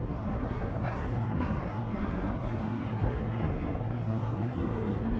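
Wind rushing over the microphone of a camera riding in the front seat of a moving steel roller coaster, over the steady rumble of the train running along the track.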